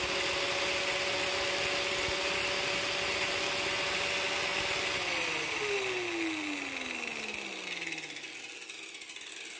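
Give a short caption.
Steinhaus Pro AG 900V variable-speed angle grinder running free, its whine rising slowly as the speed dial is turned up from minimum.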